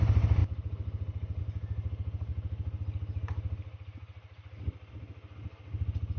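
TVS Apache RTR 160 4V motorcycle's single-cylinder engine running as the bike rides off at low speed, a steady low pulsing exhaust note. It drops suddenly in loudness about half a second in, dips further midway with a single click, and picks up again near the end.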